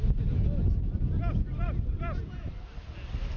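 Wind buffeting the microphone in a steady low rumble, with a few short shouts from players on the pitch, one near the start and a cluster about a second in.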